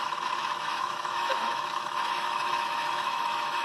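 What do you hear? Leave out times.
Benchtop milling machine running with a steady high whine, its four-flute end mill shaving the molded details off a plastic model locomotive shell.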